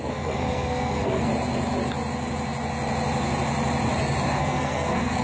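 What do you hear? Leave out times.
Large diesel engine of a Liebherr PR 776 crawler dozer running steadily and loud.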